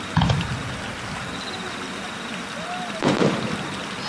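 Fireworks going off at a display: a single sharp bang about half a second in, then two bangs in quick succession about three seconds in.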